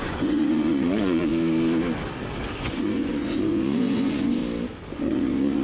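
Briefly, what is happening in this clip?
Off-road dirt bike engine revving up and down over and over as the throttle is worked, with short drops in the revs between pulls.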